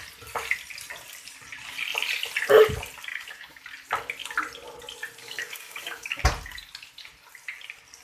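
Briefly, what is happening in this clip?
Tuber slices frying in hot oil in a small wok, a steady sizzle.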